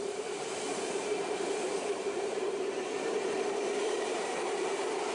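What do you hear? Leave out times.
London Underground 1995-stock Northern line train pulling out of the platform and picking up speed.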